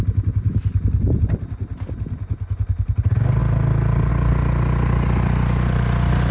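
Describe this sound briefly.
Polaris RZR side-by-side buggy engines running.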